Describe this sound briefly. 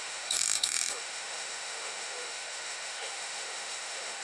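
Steady outdoor background hiss on a body camera's microphone, with faint distant voices.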